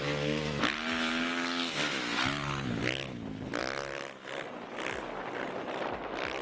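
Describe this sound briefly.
Dirt bike engine revving hard and easing off over and over, its pitch climbing and falling.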